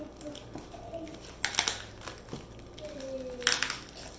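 Thin clear plastic film crinkling as it is peeled off a cardboard product box by hand, in two short bursts about two seconds apart with lighter rustling between.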